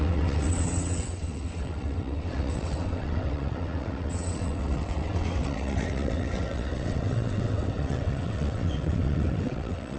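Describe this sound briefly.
Amtrak Superliner bilevel passenger cars rolling past as the Coast Starlight departs, with a steady rumble of wheels on the rails.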